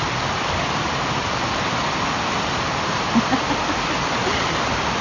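Shallow river flowing over a stony bed, a steady, even rush of water.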